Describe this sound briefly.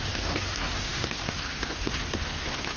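Steady rain falling: a constant hiss with many separate drops ticking, over a low rumble underneath.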